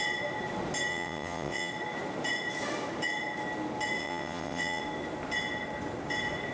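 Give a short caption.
NYC Transit R41 work locomotive shoving a crane car over elevated subway track: steel wheels rolling and squealing on the curve over the running locomotive.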